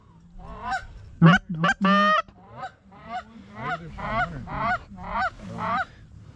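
Goose honks and clucks in quick series. A loud honk comes at the start and two more, very loud and close, about one to two seconds in, followed by a run of quicker, quieter clucks.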